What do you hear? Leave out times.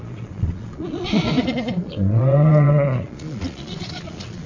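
Young goats bleating.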